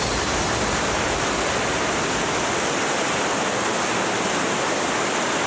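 Steady in-flight rush of airflow and engine noise from a Rotax 912-powered microlight, an even, unbroken roar with no distinct engine note standing out.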